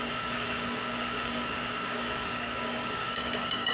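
Steady low room hum, then near the end a quick run of ringing clinks as a wire whisk is tapped against the rim of a mixing bowl.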